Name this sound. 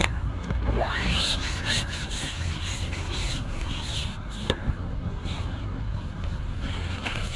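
fish splashing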